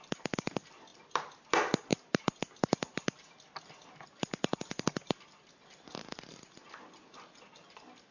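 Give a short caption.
Small watchmaker's hammer tapping on a brass plate laid on a steel bench block: a few single taps.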